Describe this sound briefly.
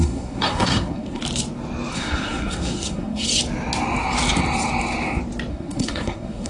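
Gloved hands handling the small parts of a chatterbox BiT-2, its circuit board, battery and plastic back case: light clicks, taps and scraping as the battery is fitted onto the case and the wires arranged.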